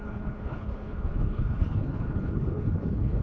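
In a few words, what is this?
wind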